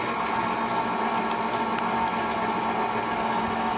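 Electric mixer running steadily on low, whisking cupcake batter of sugar, oil, egg whites and lemonade concentrate, with a constant motor hum. One brief tick about halfway through.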